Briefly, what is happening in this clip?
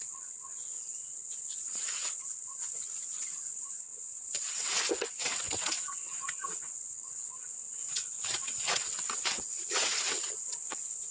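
Steady high-pitched drone of insects, with scattered short knocks and clicks from someone handling and measuring sawn timber.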